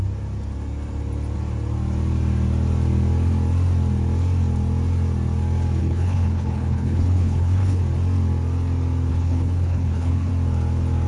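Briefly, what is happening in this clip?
Side-by-side UTV engine running at a steady pace while driving a rough dirt trail, heard from the seat.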